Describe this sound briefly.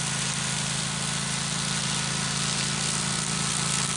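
Kawasaki engine of a DR brush cutter running steadily on its replacement carburetor.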